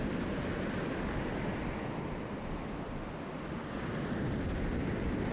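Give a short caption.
Small ocean waves breaking and washing up a sandy beach in a steady hiss.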